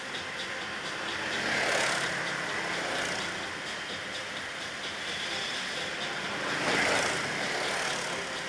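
Ice karts running on an indoor ice rink, with one kart passing close by about one and a half seconds in and another about seven seconds in, each swelling and fading away.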